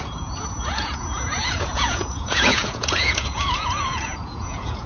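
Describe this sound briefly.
Electric motor and gears of an Axial Wrangler Rubicon RC crawler whining, the pitch rising and falling with the throttle as it crawls over leaves and roots. Scattered clicks and crunches run through it.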